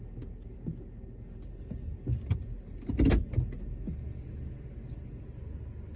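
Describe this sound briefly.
A steady low hum from a car wash tunnel and the car, heard from inside the car.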